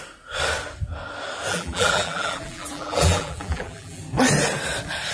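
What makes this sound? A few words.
breathing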